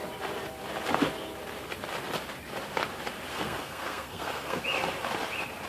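Paper towels rustling and crinkling, with irregular light scuffs and taps, as two kittens paw and wrestle in them on a tile floor. There are a few short, high squeaks near the end.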